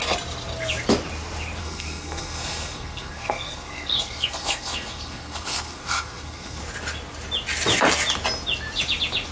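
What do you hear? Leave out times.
Chef's knife slicing a light green pepper into strips on a wooden cutting board: irregular sharp knocks of the blade against the board, in quick runs with short pauses.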